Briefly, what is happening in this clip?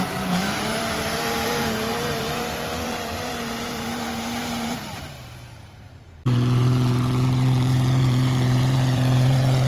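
Pulling tractors' engines running hard under load as they drag a weight-transfer sled down the track, in three separate runs.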